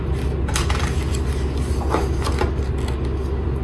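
A page of a hardcover picture book being turned by hand, with soft paper rustles and crinkles about one second and two seconds in, over a steady low room hum.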